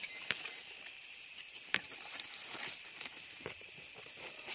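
A steady high-pitched insect drone, with scattered light crackles and clicks, the sharpest about half a second and two seconds in.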